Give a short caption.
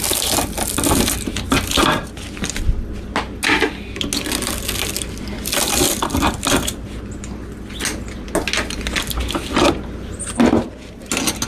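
Copper winding wire being pulled out of a steel electric-motor stator held in a bench vise with pliers: irregular metallic clinks, rattles and scraping.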